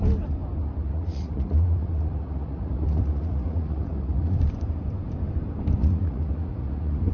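Steady low road and engine rumble heard inside a moving car's cabin, cutting off suddenly near the end.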